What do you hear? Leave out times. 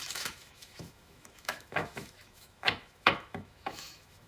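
A deck of tarot cards shuffled by hand: the cards slap and tap against each other in a string of sharp, irregularly spaced clicks with short quiet gaps between.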